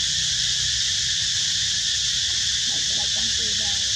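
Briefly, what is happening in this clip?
Insects singing in a steady, unbroken high-pitched chorus.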